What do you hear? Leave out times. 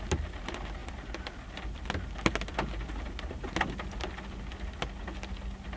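Light rain falling on a car windshield: a steady hiss with many irregular single drop taps, some louder than others, over a steady low hum.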